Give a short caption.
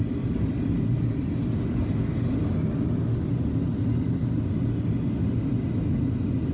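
Steady low rumble of a Boeing 737's engines and rushing air, heard inside the cabin from a window seat over the wing during the descent to land.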